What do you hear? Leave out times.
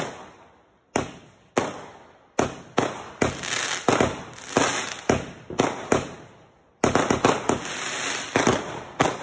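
Fireworks.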